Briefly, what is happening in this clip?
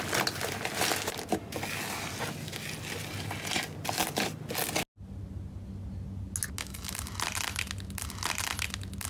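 Hands squeezing, pressing and pulling thick slime, which gives off dense crackling and popping sounds from trapped air.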